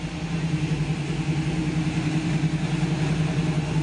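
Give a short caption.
Plymouth Barracuda muscle car's engine and exhaust running steadily at low revs as it drives past.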